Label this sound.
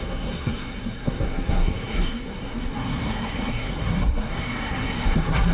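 brush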